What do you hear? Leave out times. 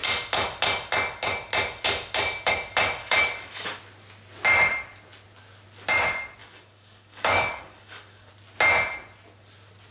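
Hammer blows on red-hot iron on an anvil during forge welding.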